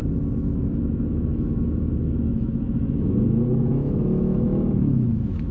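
2014 Nissan GT-R's twin-turbo V6 idling, heard inside the cabin through its titanium mid-pipe and cat-back exhaust. About two and a half seconds in, an engine note climbs and then falls back in pitch over about two seconds.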